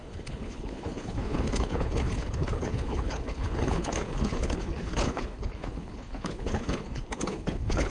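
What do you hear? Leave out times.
Mountain bike on Specialized Cannibal downhill tyres riding down a dry, dusty dirt trail: tyres rolling over dirt and rocks, chain and frame rattling in quick clicks, and wind buffeting the helmet camera.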